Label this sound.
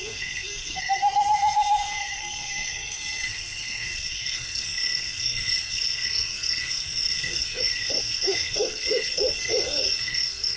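owl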